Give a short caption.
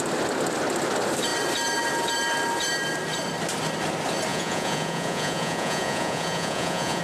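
Diesel locomotive running along the track, a steady mix of engine and wheel-on-rail noise with some clickety-clack.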